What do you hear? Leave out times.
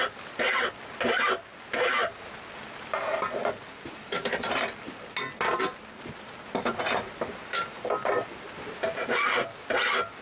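Flat hand file rasping across the cut edges of steel box-section pieces held in a vice, deburring them.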